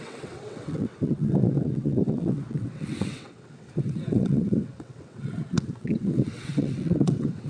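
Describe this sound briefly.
Indistinct shouts and calls of footballers on the pitch, with scattered sharp thuds of a football being kicked on artificial turf.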